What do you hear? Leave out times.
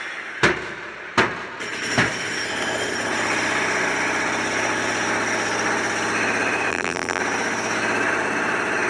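A steady machine drone with a low hum, broken by sharp knocks.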